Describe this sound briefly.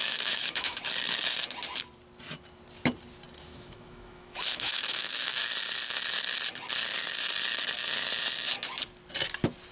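Flux-core MIG welder arcing on a steel exhaust pipe, welding around a sleeved joint.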